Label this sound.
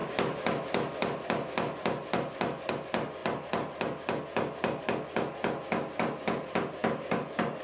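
power hammer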